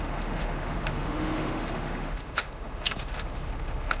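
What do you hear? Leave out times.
Low steady hum of a vehicle interior.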